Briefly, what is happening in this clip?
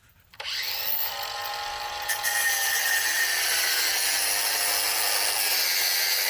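Cordless angle grinder cutting through a steel swing chain, throwing sparks.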